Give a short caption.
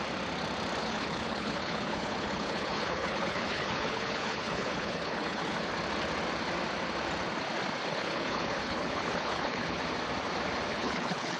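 Mack E7 diesel engine of a 2007 Mack CHU613 truck tractor idling steadily, with no revving.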